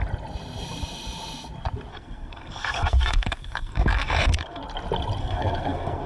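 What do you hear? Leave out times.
Scuba diver breathing through a regulator underwater.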